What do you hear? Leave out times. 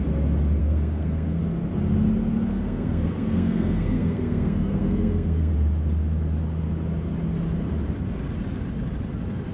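City bus running in traffic, heard from inside the cabin: a low engine or motor hum whose pitch steps up and down as the bus speeds up and slows, over road noise.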